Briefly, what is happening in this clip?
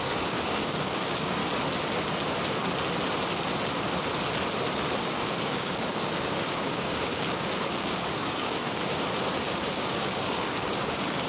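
Heavy rain falling steadily: a dense, even hiss that does not let up.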